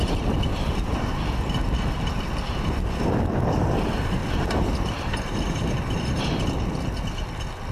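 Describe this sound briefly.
Wind rumbling on an action camera's microphone and the tyre and road noise of a bicycle riding along tarmac. The noise is steady.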